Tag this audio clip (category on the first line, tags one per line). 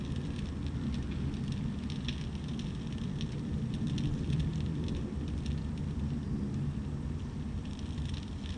Soundscapes > Nature
weather-data
natural-soundscape